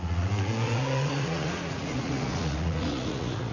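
Sport motorcycle engine accelerating away. Its note climbs, drops about a second in as it changes gear, then holds.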